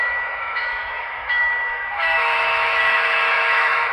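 Onboard sound system of an HO-scale Broadway Limited GP20 diesel model sounding its diesel air horn as the locomotive runs. A louder, fuller horn blast starts about two seconds in and holds to near the end.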